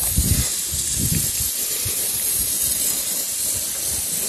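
Steady hiss of steam from a live-steam model of the LMS Coronation-class locomotive Duchess of Hamilton, standing on the track with steam up, with a few soft low knocks in the first second or so.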